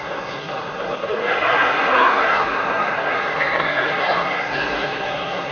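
Indistinct voices of futsal players and spectators in an indoor sports hall, over a steady low hum; the voices grow louder about one and a half seconds in.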